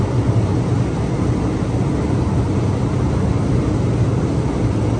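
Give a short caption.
River rapids ride's round raft boats moving on a conveyor track, with a steady low mechanical rumble and rushing water.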